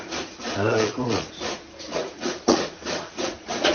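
Pestle grinding spices in a mortar bowl: quick, regular rubbing and scraping strokes.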